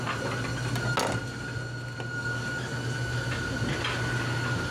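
Steady low hum of restaurant kitchen equipment with a thin high whine over it, broken by one sharp knock on the counter about a second in and a lighter click near four seconds.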